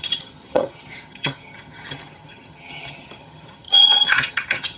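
A short, high-pitched meow-like call about four seconds in, preceded by a couple of faint clicks.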